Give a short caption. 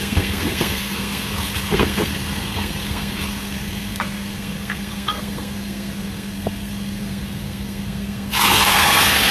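Chopped garlic sizzling in hot oil in an aluminium pot, with scattered sharp pops and clicks.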